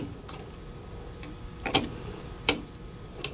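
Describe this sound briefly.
Quarter-inch spade connectors being pulled off a capacitor's terminals with needle-nose pliers: a string of sharp, irregular metallic clicks and snaps, about eight in all.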